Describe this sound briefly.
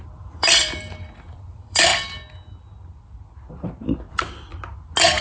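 Ice cubes dropped one at a time into a metal shaker tin, each landing with a sharp clink and a brief metallic ring.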